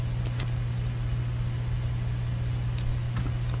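A few faint computer mouse clicks, scattered and irregular, over a steady low hum.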